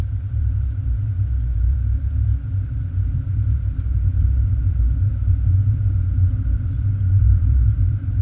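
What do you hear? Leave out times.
Steady low rumble of a car's engine and tyres as heard inside the cabin while driving at low speed, with a faint steady higher hum over it.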